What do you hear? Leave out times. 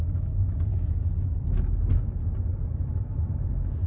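Steady low road and engine rumble heard from inside the cabin of a moving car, with a few faint clicks.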